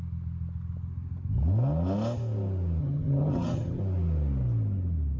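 Nissan Skyline R34's naturally aspirated RB20DE NEO straight-six breathing through a Blitz Nur Spec cat-back exhaust, idling, then revved twice from about a second in, each rev climbing and dropping back to idle.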